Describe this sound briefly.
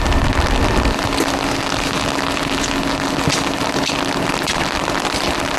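Rain falling on stone and ground.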